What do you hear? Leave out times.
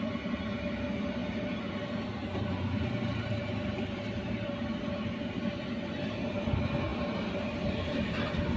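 Gas stove burner running with a steady rumble under a covered wok of noodles cooking in broth. A constant hum runs through it.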